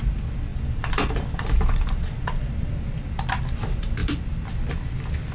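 Computer keyboard typing: about a dozen separate, irregular keystrokes, bunched together for a moment about three to four seconds in, over a faint low hum.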